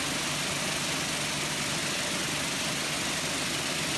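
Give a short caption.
Vibratory finishing bowl running, its grey triangular tumbling media churning and rattling against each other in a steady, dense clatter, with a steady low hum from the vibratory drive beneath. The media is being run out over the separation screen to part it from the workpieces.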